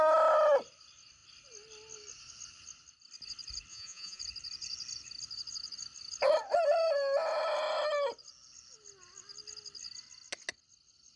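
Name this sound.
rooster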